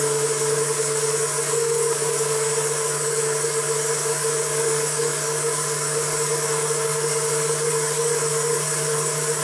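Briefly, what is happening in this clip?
Homemade Tesla turbine spinning at 15 psi near 9,000 rpm. It gives a steady whine that creeps slowly up in pitch as it keeps gaining speed, over a hiss.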